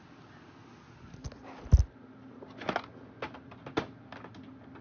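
Handling noise: a few scattered knocks and clicks as the filming phone and toys are moved about, with one louder low thump about two seconds in, over a faint steady hum.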